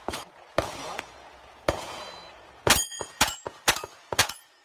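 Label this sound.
carbine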